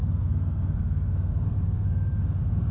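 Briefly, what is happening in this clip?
Honda VFR1200X V4 engine running on the move, over a steady low rumble of wind and road noise, its pitch rising and falling with speed.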